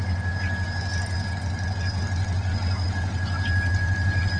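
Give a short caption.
NLC-30 diesel locomotive hauling a coal train slowly past.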